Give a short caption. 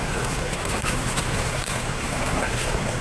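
Scissors snipping through bubble wrap: a handful of short, sharp snips and clicks at irregular intervals over a rustle of plastic.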